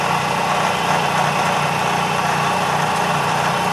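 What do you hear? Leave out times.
Milling machine spindle running steadily at its low speed, turning a coaxial centering indicator, a steady mechanical hum.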